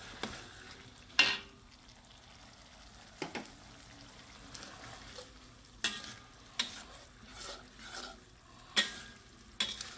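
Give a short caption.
A metal spatula scraping and clinking irregularly against a stainless steel wok as chilli sambal and coconut milk are stirred, over a steady low sizzle from the pan.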